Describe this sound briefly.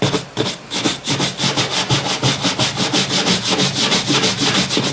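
Horsehair brush buffing dried shoe cream off a black leather parade boot, in rapid back-and-forth strokes with a few short pauses. This is the buffing stage that brings up the shine.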